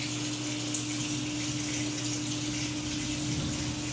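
Water running steadily through an aquaponics swirl-filter bucket, with a steady low hum underneath.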